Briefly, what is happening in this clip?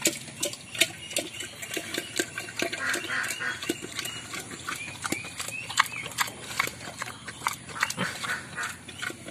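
Pig eating feed from a metal pot.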